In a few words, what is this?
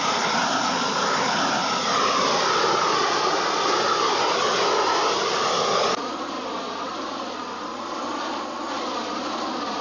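propane torch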